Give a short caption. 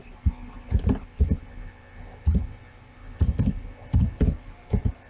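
Computer keyboard being typed on: about a dozen sharp, irregularly spaced keystrokes as a short word is entered.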